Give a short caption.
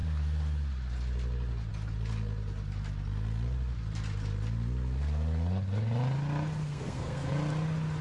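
Land Rover Series 1's swapped-in Td5 five-cylinder turbodiesel working under load as it climbs a muddy off-road track.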